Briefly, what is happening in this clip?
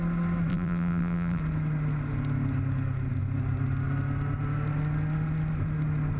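Kawasaki Ninja motorcycle engine heard from on the bike while riding, its note rising and falling several times as the throttle opens and closes, over a steady hiss of wind and rain on the camera.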